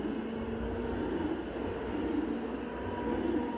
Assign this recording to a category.
Sound effects > Vehicles